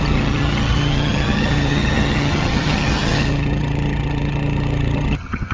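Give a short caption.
Motorcycle engine running steadily on a rough dirt trail.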